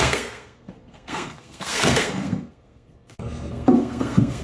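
Baseboard trim being rubbed by hand in two long rasping strokes, with a shorter one between them. A couple of light knocks follow near the end as trim is set against the wall.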